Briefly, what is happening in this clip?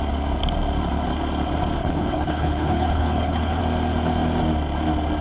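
Vehicle engine running steadily with road noise, heard on board during a drive.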